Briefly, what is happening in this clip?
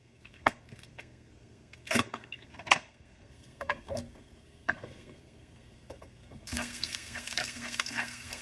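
Dried anchovies being stir-toasted in a dry frying pan, the wooden spatula scraping and tapping against the pan in irregular clicks.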